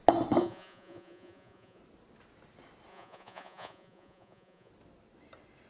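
Kitchen utensils handled at a wooden cutting board: a sharp clink with brief ringing just after the start, then faint scraping about three seconds in.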